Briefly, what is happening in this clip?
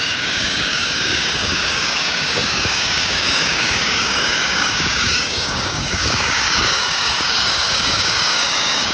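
Snowmaking gun blowing at full output: a loud, steady rush of air and spray with a wavering high whine over it.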